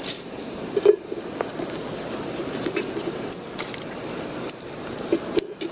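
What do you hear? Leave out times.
Campfire coals and embers raked with a wooden stick and piled onto a metal pot lid: scattered scrapes, small clinks and knocks, over a steady hiss.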